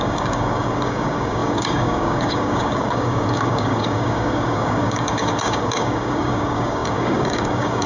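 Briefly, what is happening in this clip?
Sparse small clicks and taps from hands handling a wireless access point's circuit board and its small parts.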